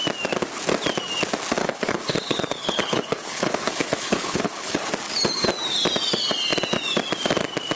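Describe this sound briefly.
Fireworks display: rapid bangs and crackling throughout.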